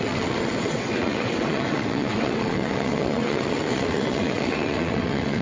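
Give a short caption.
Double-stack intermodal well cars rolling past: a loud, steady rumble of steel wheels on the rails, with a few brief sharp clicks.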